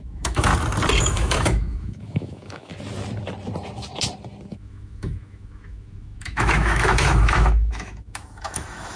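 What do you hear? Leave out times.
Pioneer D-05 DAT deck's cassette-loading mechanism running: its gears and levers make many sharp clicks.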